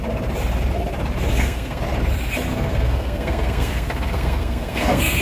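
Hino dump truck's diesel engine running at low revs, a steady low rumble with mechanical clattering and a louder burst of noise near the end.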